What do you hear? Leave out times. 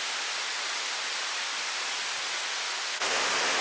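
Waterfall cascading onto rocks.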